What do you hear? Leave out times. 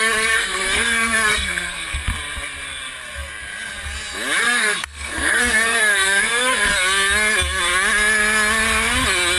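Two-stroke 65cc motocross bike engine heard from on board, revving up and down over and over as the bike is ridden hard, with wind rumbling on the microphone.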